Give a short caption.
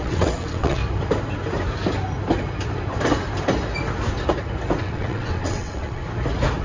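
Passenger train rolling along the track, heard from aboard a coach: a steady low rumble with frequent wheel clacks and knocks, and a few brief high-pitched wheel squeals.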